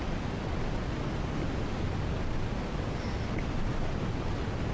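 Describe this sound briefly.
Steady rushing of wind and sea on the kayak-mounted camera's microphone.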